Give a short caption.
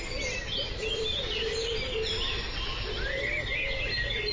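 Birdsong ambience: several birds chirping.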